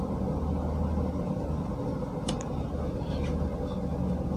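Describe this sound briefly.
Steady low hum of workshop room noise.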